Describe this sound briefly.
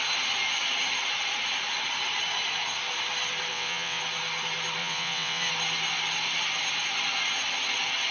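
Large band sawmill running, its blade sawing red meranti boards with a steady, even noise. A low hum comes and goes a few times.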